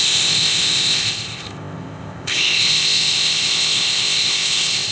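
Small yellow plastic DC gear motor running with a wheel on its shaft: a steady high-pitched whirr of the motor and plastic gears. It winds down about one and a half seconds in, starts again suddenly about a second later, and stops at the end.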